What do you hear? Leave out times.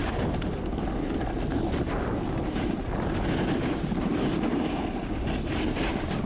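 Wind rushing over an action camera's microphone while a snowboard slides and scrapes down a packed, chopped-up piste: a continuous rushing rumble broken by frequent short scrapes of the board's edges on the snow.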